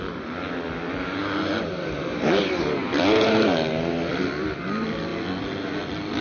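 Motocross motorcycle engines revving on a dirt track, their pitch rising and falling again and again as the riders work the throttle. Several bikes overlap, loudest from about two to three and a half seconds in as one passes close.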